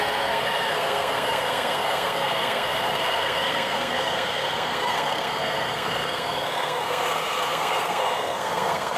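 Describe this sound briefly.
Kobalt brushless single-handed reciprocating saw running steadily at speed, its blade sawing through a 2¼-inch pipe.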